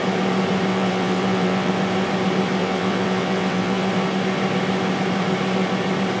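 Steady hum and fan noise of the running TRS-80 Model 16B computer, unchanging throughout.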